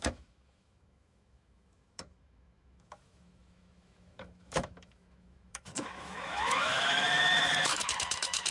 Sound effects > Other mechanisms, engines, machines
All sounds associated with a 35mm plastic microfilm scanner being loaded with microfilm, cranked, fast-forwarded and rewound. Actual research of vintage newspapers at a local library being performed for the recording.